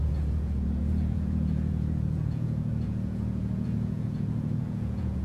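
Tour boat's engines running steadily under way: a low, even drone over a steady rush of water and wind along the hull.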